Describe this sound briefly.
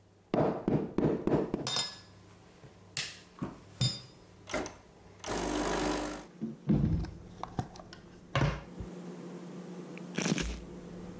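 Breville espresso machine being used: repeated knocks and metal clatter as the portafilter is knocked out against a knock box and locked into the group head.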